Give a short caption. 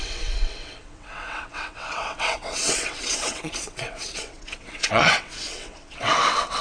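A person gasping and breathing hard through the mouth while eating a mouthful of spicy gochujang-braised pork and radish.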